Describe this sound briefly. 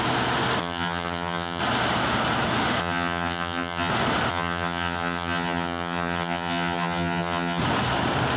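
Tractor-driven crop thresher running steadily under load as vines are fed into it: the tractor's diesel engine hum blended with the whir and rush of the threshing drum and blower.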